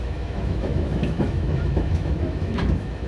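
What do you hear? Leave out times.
Sangi Railway Sangi Line train running, heard inside the passenger car: a steady low rumble with irregular clacks of the wheels over rail joints.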